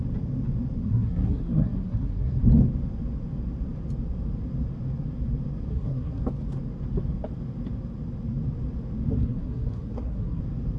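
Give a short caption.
Flight-deck noise of a Boeing 717 taxiing onto the runway: a steady low rumble from the engines at taxi power and the wheels rolling on the pavement.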